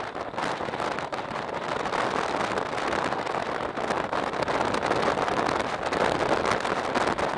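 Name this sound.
wind noise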